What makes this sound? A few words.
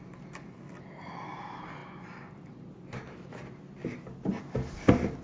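handling noise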